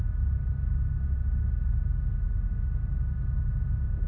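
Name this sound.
boat engine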